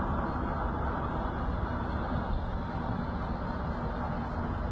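Steady road and engine noise of a vehicle travelling at highway speed, heard from inside the cabin.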